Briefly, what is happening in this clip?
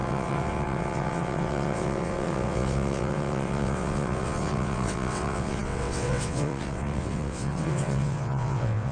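Toyota Vios race car's four-cylinder engine heard from inside the cockpit. It holds high revs.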